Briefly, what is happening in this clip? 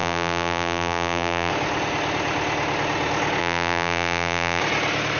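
A diesel engine idling steadily with a low, even hum.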